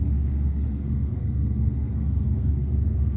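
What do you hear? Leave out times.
Elevator car in motion, heard from inside the cab: a steady low rumble with a faint steady hum over it and a few light clicks.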